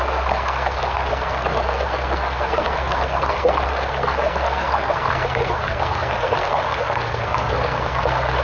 中路坑溪, 埔里鎮桃米里 - Stream
Stream
Zoom H2n MS+XY
Nantou County, Puli Township, 投68鄉道73號, 5 June 2016